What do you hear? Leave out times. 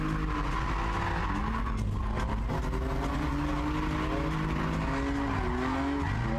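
BMW E36 drift car's engine revving up and down again and again through a drift run, with tyre squeal coming and going, heard from inside the cabin.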